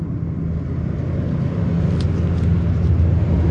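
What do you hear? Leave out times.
A steady low motor hum that grows gradually louder.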